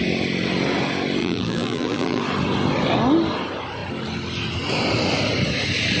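Steady drone of an engine running, with a short rising squeal about halfway through.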